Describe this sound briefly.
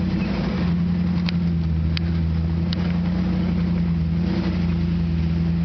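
Engine of an off-road 4x4 running at low speed, heard from inside its cab.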